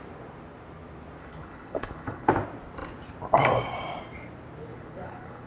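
Chopsticks clicking lightly against plates and dipping dishes as food is picked up, a few sharp ticks between about one and three seconds in, followed by a short louder burst of eating noise.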